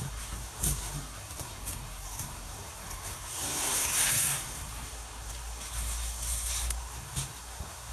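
Pencil scratching on paper as it is drawn along the edge of a metal ruler, pressed hard for a heavy line, louder for about a second around three and a half seconds in. A few light taps and clicks.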